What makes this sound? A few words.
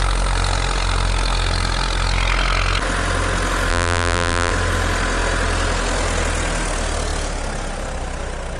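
tractor engine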